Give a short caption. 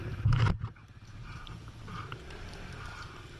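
Yamaha Raptor 700 sport quad's single-cylinder engine running.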